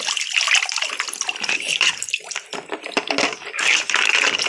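Water dripping and lightly splashing, with irregular small clicks and knocks of a wet plastic toy truck being handled and turned over at the edge of a water-filled tub.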